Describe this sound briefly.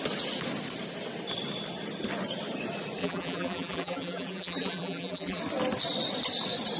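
Basketball game in a gym.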